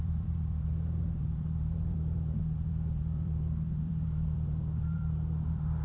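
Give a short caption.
1948 Chrysler Town & Country's straight-eight engine running steadily under way, heard from the driver's seat.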